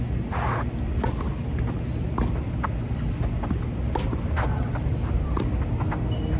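Tennis rally: racket strings striking the ball in sharp single pops, the two loudest about a second and a half and three and a half seconds in and another right at the end, with fainter hits and ball bounces in between.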